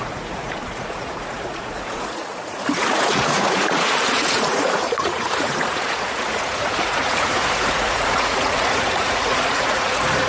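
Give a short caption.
Water of a shallow stream running over rocks, a steady rushing and trickling.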